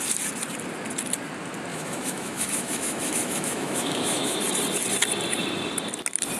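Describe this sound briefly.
A knife cutting and scraping at a ponytail palm's woody stem to sever an offset, with crackling, leaf rustling and handling noise close to the microphone.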